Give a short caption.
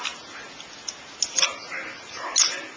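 Metal Beyblade spinning tops clashing and scraping in a plastic stadium.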